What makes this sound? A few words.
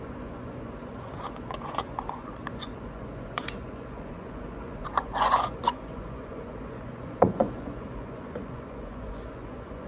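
cosmetic jars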